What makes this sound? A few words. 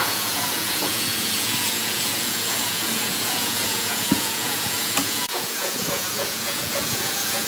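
woodworking handling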